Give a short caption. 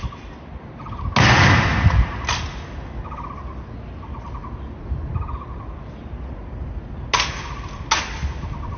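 Honor guard drill: about ten sharp, separate cracks and stamps of rifles and boots striking the ground, spaced unevenly.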